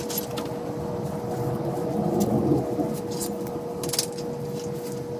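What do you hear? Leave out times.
Small metallic clicks and rattles of nuts and washers being handled and fitted by hand onto the mounting studs at the base of a power feeder, over a steady hum.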